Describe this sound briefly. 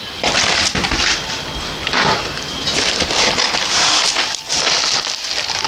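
Cardboard firecracker boxes being handled and moved about inside a cardboard carton: irregular rustling, scraping and light knocks of cardboard on cardboard.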